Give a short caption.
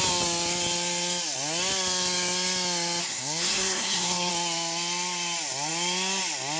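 Stihl MS 382 two-stroke chainsaw running at high revs while ripping lengthwise along a wooden plank.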